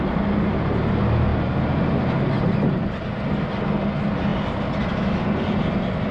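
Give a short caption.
Log truck's diesel engine and road noise running steadily as the truck rolls off the scale onto a gravel road, heard from outside the cab.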